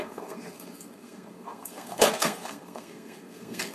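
Household items being handled and set down: a sharp knock about two seconds in, a softer one near the end, with light rustling between.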